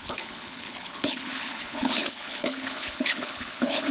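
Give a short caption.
A metal ladle stirs and scrapes a large metal pot of onions, tomatoes and green chillies frying in oil. Irregular scrapes and knocks, some with a short ring from the pot, sit over a steady sizzle.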